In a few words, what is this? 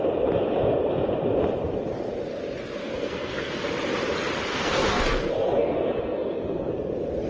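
ocean waves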